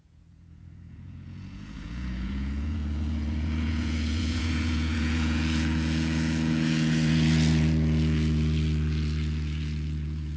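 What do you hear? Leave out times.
Piper single-piston-engine light aircraft taking off.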